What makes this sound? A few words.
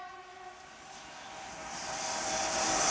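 train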